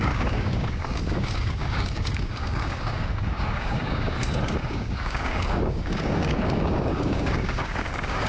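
Wind rushing over the camera microphone and a mountain bike's knobby tyres rolling fast over dirt and loose rocks, with the bike clattering over bumps. It eases near the end as the bike slows.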